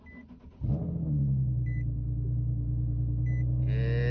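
Car engine cold start: the starter cranks briefly, the engine catches a little under a second in with a short flare, then settles into a steady idle. Three short beeps sound about a second and a half apart, and a long drawn-out vocal sound comes in near the end.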